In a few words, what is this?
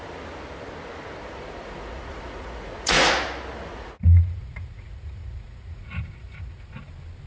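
compound bow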